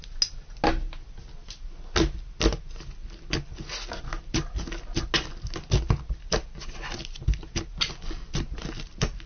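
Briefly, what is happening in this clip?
Slime being stretched, kneaded and poked by hand: a dense, irregular run of sticky crackles, small pops and tearing sounds as the slime pulls apart and air pockets burst.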